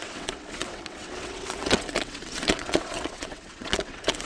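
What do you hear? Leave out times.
Bafang mid-drive e-bike motor whining steadily, its pitch drifting up and down, under the crackle and splatter of tyres through wet mud and frequent knocks and rattles from the bike over rough ground.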